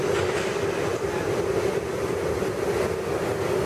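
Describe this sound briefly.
A 1964 Budd R32 subway train pulls out of the station and runs past. It makes a steady, loud rumble of wheels and motors, with wheel clatter over the rail joints.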